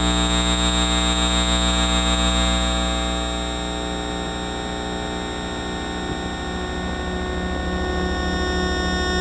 The Funny Farm, Meaford, ON, Canada - Electromagnetic improvisation
Exploring electromagnetic fields at the Funny Farm, with a LOM Elektrosluch.
July 2016